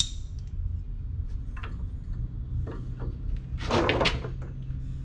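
Metal-on-metal clicks, knocks and scraping as a spring-steel caliper retaining clip is worked by hand against a heavy truck's disc-brake caliper. A sharp click just after the start, a few light knocks, and a longer scraping rattle about three and a half seconds in.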